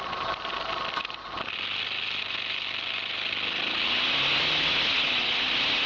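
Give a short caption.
Suzuki DR650's single-cylinder engine pulling the motorcycle along at road speed, its pitch rising and falling with the throttle and gears.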